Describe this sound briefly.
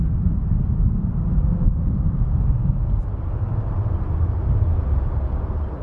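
Boeing 777F freighter on final approach, its GE90 engines at approach power heard as a steady low rumble.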